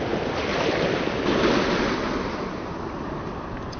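Steady rushing of a shallow, fast creek running over gravel, with wind buffeting the microphone.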